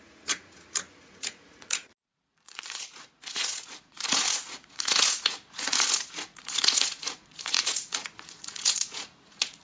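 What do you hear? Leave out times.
Slime squeezed, pressed and kneaded by hand: dense crackling and clicking.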